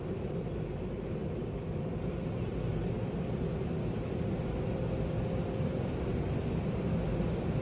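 Steady low rumble of a car heard from inside its cabin as it idles and creeps forward, with a faint steady hum over it. It grows a little louder about two and a half seconds in.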